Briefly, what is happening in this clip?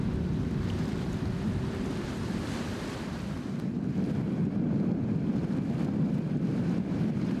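Wind rumbling on the microphone over waves at an inlet, with a boat's engine in the mix.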